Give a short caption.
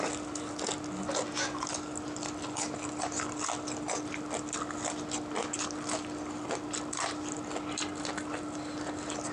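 Close-up sounds of a man biting, crunching and gnawing on crispy fried chicken neck held in his fingers.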